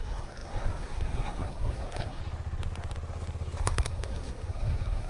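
KTM 250 Duke's single-cylinder engine running steadily as the motorcycle rides off, with a few sharp clicks about four seconds in.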